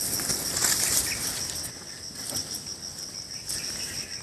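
Insects keep up a steady, high-pitched trill from the surrounding vegetation, with faint rustling in the first second or so.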